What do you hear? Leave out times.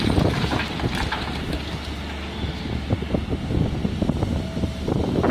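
SANY SY210 hydraulic excavator's diesel engine running under load while its bucket digs into broken stone, with rocks knocking and clattering.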